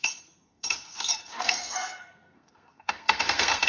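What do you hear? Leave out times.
Stainless-steel stovetop moka pot parts clinking and knocking against each other and the stone countertop as a capuchin monkey handles them: irregular sharp knocks.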